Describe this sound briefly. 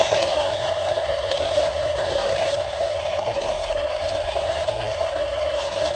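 Electric drive motor and gearbox of a toy RC low-loader truck whining steadily as it drives, with plastic rattles and sharp clicks from the trailer and its load rolling over concrete.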